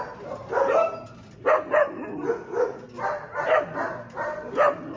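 Doberman puppies barking and yipping in short, repeated calls, about two a second.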